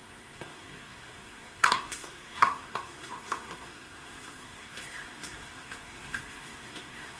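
Light clinks and knocks of kitchenware being handled: a quick run of about six about one and a half seconds in, then a few softer ticks.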